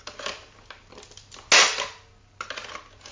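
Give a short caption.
Hard plastic casing of a CD/tape player boombox being handled and pried at by gloved hands: scattered plastic clicks and knocks.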